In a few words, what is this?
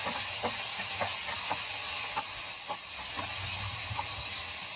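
frying pan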